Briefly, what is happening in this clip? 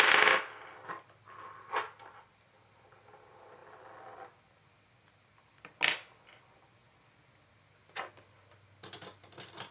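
Craft tools and small objects handled on a tabletop.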